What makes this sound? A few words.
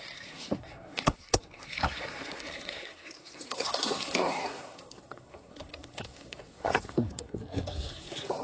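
kayak paddle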